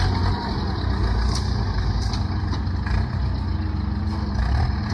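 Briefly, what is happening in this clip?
Farm tractor's diesel engine working under load as its front dozer blade pushes soil and brush, its note swelling and easing as the load changes, with scattered cracks and knocks.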